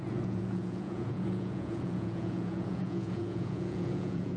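Boat engine running at a steady drone, its pitch holding constant.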